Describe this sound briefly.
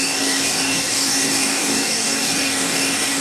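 Okuma MB-5000HII horizontal machining center running with its spindle turning: a steady, unchanging whine of fixed tones under a constant hiss.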